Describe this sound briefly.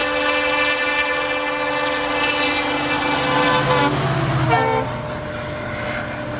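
An EMD WDP-4 diesel locomotive sounds a long, steady multi-tone horn as it approaches.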